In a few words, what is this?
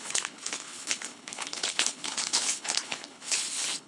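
packaging wrap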